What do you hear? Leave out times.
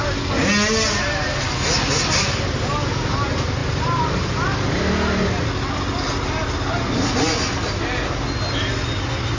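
Dirt bike engines running among a group of bikes.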